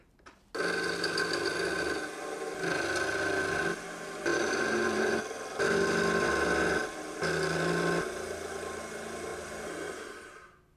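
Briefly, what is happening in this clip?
Small milling machine running.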